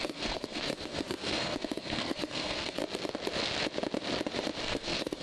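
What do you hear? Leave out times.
Fireworks going off in rapid succession: a dense, unbroken string of pops and crackles.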